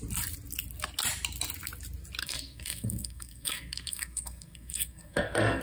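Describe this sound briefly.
Slime being kneaded and squished by hand, giving a scatter of sticky clicks and pops.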